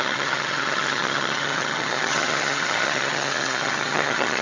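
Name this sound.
ship engine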